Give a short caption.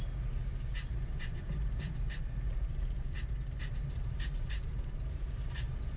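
Steady low rumble of a car driving, heard from inside the cabin.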